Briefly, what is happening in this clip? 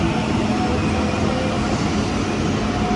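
Sydney Trains Waratah double-deck electric train running past along the platform, a steady rumble of wheels and running gear with a low hum and faint motor tones.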